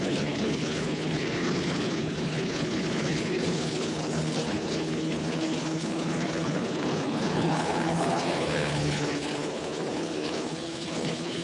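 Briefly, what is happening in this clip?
Several 150 cc racing kart engines running at high revs, their pitch rising and falling as the karts accelerate, lift off for corners and pass by.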